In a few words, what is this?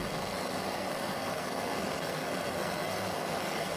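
gas torch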